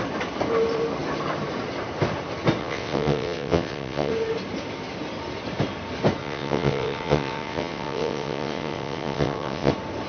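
Southeastern electric multiple-unit train running past along the platform: its wheels click and knock at irregular intervals over rail joints, over a steady rumble with a faint steady whine.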